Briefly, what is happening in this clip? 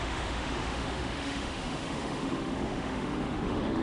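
Steady city-street traffic noise: cars passing on a wet road with tyre hiss, and wind rumbling on the microphone.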